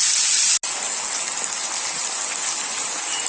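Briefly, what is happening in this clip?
Thin strips of marinated beef sizzling in oil in a frying pan, a steady crackling hiss.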